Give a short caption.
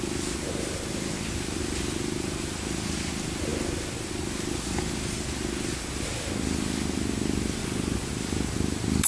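Old tabby cat purring steadily while being stroked.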